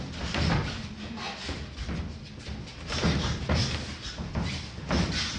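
Boxing-glove punches thudding as they land during sparring: sharp hits in quick pairs and clusters, the loudest just under half a second in and another strong pair near the end.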